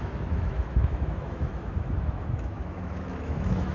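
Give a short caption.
Wind buffeting the microphone in uneven gusts over a low road rumble while riding along a street.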